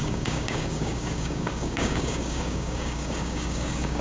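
Chalk writing on a chalkboard: faint scratching with a few sharp taps as the chalk strikes the board.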